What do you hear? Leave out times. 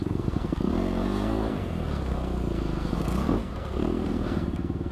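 Dirt bike engine running close by under load, its pitch rising and falling with the throttle as the bike climbs over rough, rocky ground, with several sharp revs.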